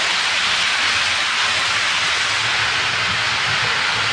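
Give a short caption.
HO-scale model trains running on sectional track: a steady, rain-like rolling hiss of metal wheels on rail.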